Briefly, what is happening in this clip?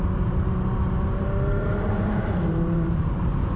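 Audi S4's supercharged V6 pulling under load.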